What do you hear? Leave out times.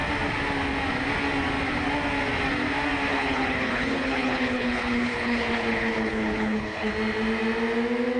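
Kawasaki ZX-6R inline-four engine heard onboard.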